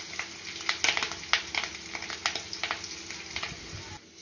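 Tempering in hot coconut oil in a small wok: curry leaves, dried red chillies and sliced shallots sizzling, with many sharp crackles and pops as the fresh curry leaves hit the oil. The crackling drops away abruptly about four seconds in.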